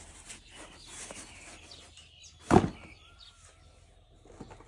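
Toys and packaging being handled: light rustling and small clicks, with one sharp knock nearly three seconds in.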